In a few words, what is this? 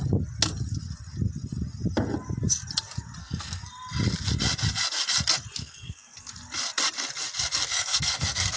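hacksaw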